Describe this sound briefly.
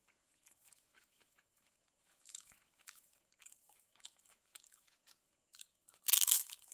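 Close-miked eating by hand: fingers working rice and curry and steady chewing.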